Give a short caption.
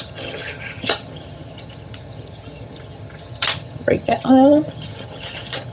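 Close-up eating sounds of crab legs: scattered sharp clicks and snaps as the shell sections are handled and the meat is pulled out and sucked from them.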